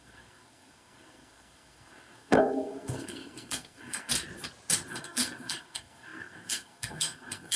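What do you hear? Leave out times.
A paintbrush dabbing acrylic paint onto a gel printing plate.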